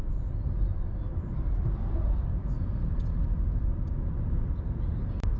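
Cabin sound of a 2005 Honda CR-V under way: its four-cylinder engine running steadily under load, with road and tyre noise.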